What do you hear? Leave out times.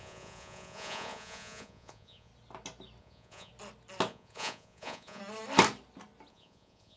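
Makita cordless drill driving a small screw through a metal bracket into a plastic downpipe.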